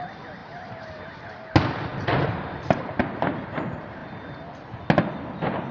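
Fireworks bursting: a string of about seven sharp bangs starting about one and a half seconds in, each trailing off in echo.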